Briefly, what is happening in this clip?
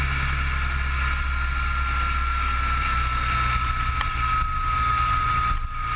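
Engine of the vehicle carrying the camera, running on the road.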